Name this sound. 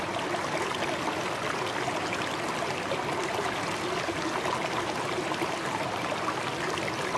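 stream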